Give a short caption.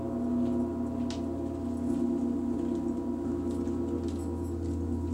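Large Paiste gongs played in a gong bath, a deep sustained drone of several steady tones that swells gently in loudness.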